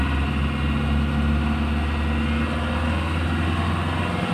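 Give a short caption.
Engine and tyre noise heard from inside the cabin of a moving vehicle.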